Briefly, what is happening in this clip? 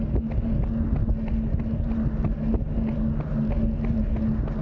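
A runner's quick, regular footfalls over a loud, constant rumble with a steady low hum.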